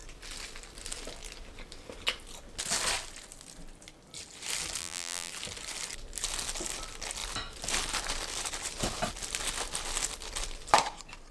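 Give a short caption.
Plastic-gloved hands tossing red-seasoned cabbage in a glass mixing bowl: a continuous wet crinkling and rustling of the gloves. After a quiet pause come scattered clinks and light knocks of dishes and a plastic container being handled.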